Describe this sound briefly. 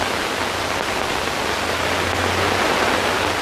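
Static from a CB base-station radio receiver tuned to 27.025 MHz.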